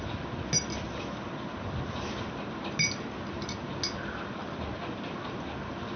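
A spoon clinking against a drinking tumbler while stirring a drink: four separate clinks, the loudest a little over two and a half seconds in, the last one faint.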